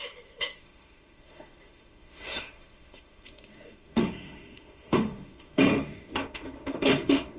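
Glass microwave turntable plate clinking and knocking against the metal oven cavity as it is handled and set down on its roller ring: two light ringing clinks, then a quick run of sharper knocks in the second half.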